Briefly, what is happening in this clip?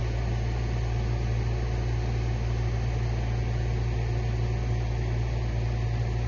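Mini excavator's diesel engine running steadily as its boom lifts a heavy water tank off a trailer.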